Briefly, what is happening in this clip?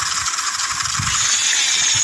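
Small electric gear motors of homemade toy tractors running under load in a tug-of-war, a steady whirring rattle.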